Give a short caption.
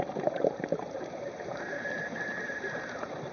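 A scuba diver breathing through a regulator underwater.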